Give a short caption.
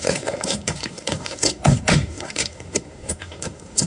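Hands poking, pressing and kneading slime, making a fast, irregular stream of small sticky clicks and pops as air pockets in the slime burst.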